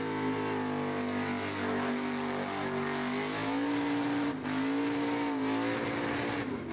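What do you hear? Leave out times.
Supercharged VH Holden Commodore engine held at high revs through a burnout, rear tyres spinning and squealing on concrete.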